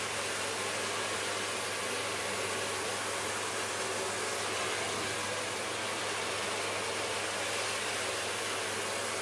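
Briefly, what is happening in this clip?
Handheld hair dryer with a narrow concentrator nozzle blowing at full speed.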